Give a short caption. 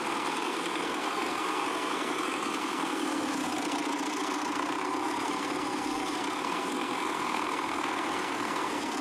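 Belarus MTZ-952 tractor's four-cylinder diesel engine running steadily under load as it pulls a potato planter through the field.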